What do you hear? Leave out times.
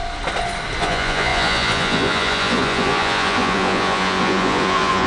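Train running on rails: a steady rail rumble and rattle with a few steady whining tones in it, starting abruptly.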